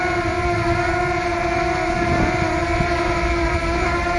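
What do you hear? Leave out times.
DJI Mavic Mini's propellers whining steadily in a hover.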